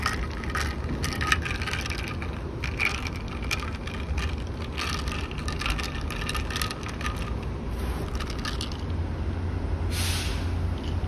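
Outdoor urban ambience: a steady low rumble of distant traffic with scattered short chirps and clicks, and a brief hiss about ten seconds in.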